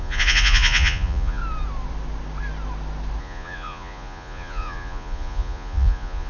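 Gulls calling overhead as they mob a bird of prey: a series of short cries, each falling in pitch, repeated over several seconds. A harsh, rapid rattling call comes first, about half a second in.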